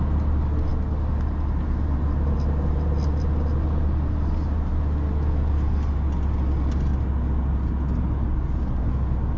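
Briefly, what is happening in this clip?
Cabin sound of a 2001 Mini One R50's 1.6-litre four-cylinder petrol engine pulling the car along at a steady road speed, a constant low drone with tyre and road noise.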